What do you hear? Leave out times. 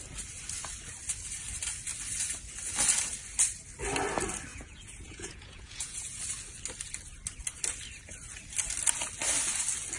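African bull elephant reaching up on its hind legs to strip a tree: leafy branches rustling and tearing in uneven surges as the trunk pulls at them, with a few sharp twig snaps.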